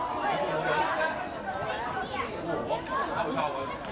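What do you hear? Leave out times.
Overlapping chatter and calls of many young voices, spectators and players, with no single clear speaker.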